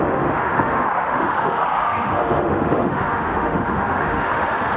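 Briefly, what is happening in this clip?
Steady rushing road noise of a bicycle commute.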